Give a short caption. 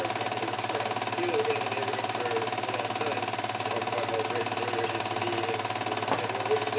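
Film projector running: a steady motor whirr with a constant hum.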